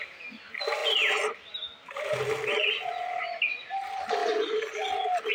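Birds calling: doves repeating short, low cooing notes, and small birds chirping high, quick down-slurred calls over them.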